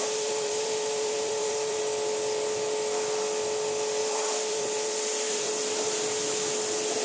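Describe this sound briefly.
Electric pressure washer running steadily: a constant motor-and-pump hum under the hiss of the high-pressure water jet spraying onto a car's body panels during a rinse.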